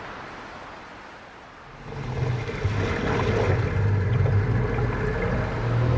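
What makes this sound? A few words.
boat engine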